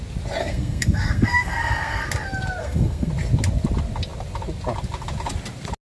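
A rooster crowing once, starting about half a second in and lasting about two seconds, its note falling at the end, over a steady low rumble. All sound cuts off suddenly near the end.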